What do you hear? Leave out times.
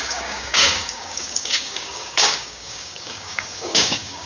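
Pigeons cooing softly.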